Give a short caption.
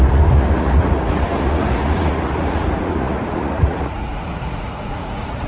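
Wind rumbling on the microphone in uneven gusts, fading away.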